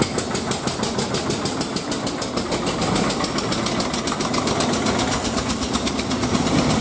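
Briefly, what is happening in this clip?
Potter's wheel spinning at speed, a steady mechanical running noise.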